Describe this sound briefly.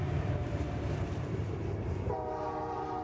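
Diesel freight locomotive horn sounding a series of long blasts.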